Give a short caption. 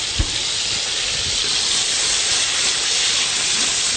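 Zucchini and carrot slices frying in butter in a pan, a steady sizzling hiss.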